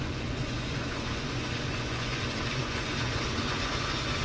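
A motor vehicle's engine running steadily, a low hum with no breaks or changes.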